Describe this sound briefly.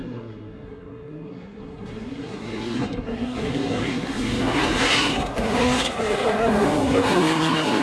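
Turbocharged LS V8 drift car engine held high in the revs with tyres screeching as the car slides through the corners.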